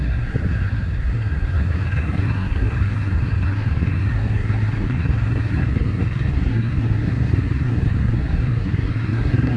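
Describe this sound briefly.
Suzuki Intruder VS800's V-twin engine running steadily under way, a constant low drone with no revving or gear changes.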